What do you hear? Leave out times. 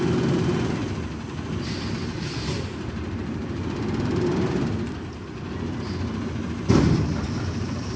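Autocar ACX natural-gas Heil front loader garbage truck: the engine runs raised to drive the hydraulics as the arms work.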